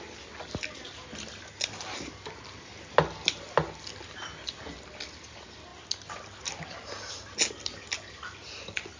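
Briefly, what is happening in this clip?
Wet chewing and lip-smacking of people eating rice and curry with their hands: an irregular string of short smacks and clicks, some louder than others.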